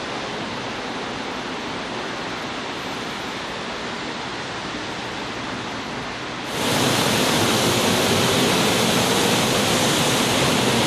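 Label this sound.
subway train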